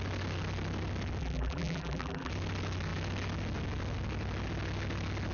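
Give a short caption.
MT-LB tracked armoured carrier's V8 diesel engine running very loud and steady, heard from the driver's position as the vehicle drives.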